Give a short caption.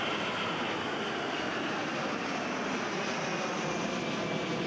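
Twin turbofan engines of a Boeing 757-200 at takeoff thrust: loud, steady jet noise with high whining tones through the takeoff roll and lift-off.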